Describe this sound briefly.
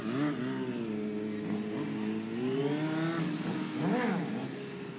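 Motorcycle engine revved hard over and over during stunt riding, its pitch swooping up and falling back again and again.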